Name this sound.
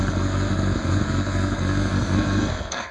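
motorcycle engine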